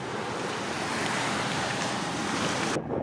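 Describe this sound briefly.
Small waves washing onto a sandy beach, a steady even rush of surf.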